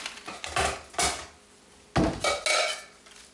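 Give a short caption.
Pots, pans and utensils clattering and scraping while breakfast is cooked, with irregular rustling stretches and several sharp knocks.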